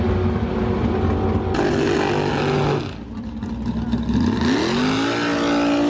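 Drag-racing car engines running loud. About halfway through the sound drops, then one drag car's engine revs up smoothly and holds at high, steady revs, as for a burnout.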